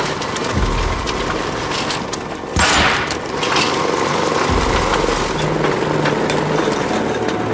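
Small garden wood chipper running with a steady mechanical grind as material is fed into it, with a loud crunching burst about two and a half seconds in.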